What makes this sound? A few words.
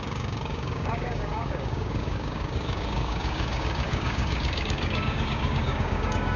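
crowd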